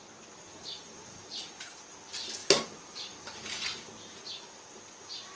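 Kitchen handling sounds as soaked rice is added to a steel pot of boiling water: a run of short, soft swishes, and one sharp knock of the pot or utensil about two and a half seconds in.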